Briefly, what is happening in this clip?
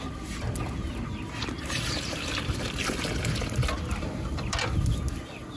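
Hens clucking and small birds chirping, while water is poured from a steel bucket into a bowl of flour for kneading dough.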